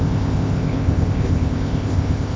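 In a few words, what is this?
engine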